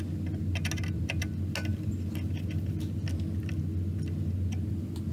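Small clicks and taps of a screwdriver and crimped wire terminals on a screw terminal block as wires are fastened. There is a cluster of clicks about a half to one seconds in and a single sharper click about half a second later, over a faint steady low hum.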